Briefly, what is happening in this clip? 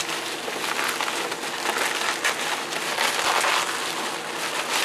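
Plastic bubble wrap crinkling and rustling as wrapped CB radios are handled and unwrapped, with scattered crackles and taps.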